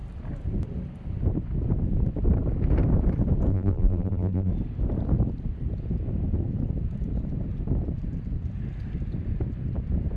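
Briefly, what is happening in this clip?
Wind buffeting the microphone.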